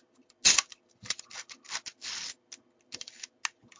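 1984 Kiev-4 rangefinder camera being cocked and fired over and over: a series of sharp mechanical clicks and short rasps from its winding and shutter mechanism. The shutter curtains are working as they should at the different speeds.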